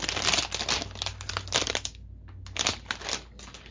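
Plastic toy-packaging bag crinkling as it is handled, in bursts through the first two seconds and again about three seconds in after a short pause.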